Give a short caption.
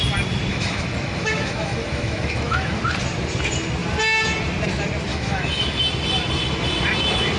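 Street traffic.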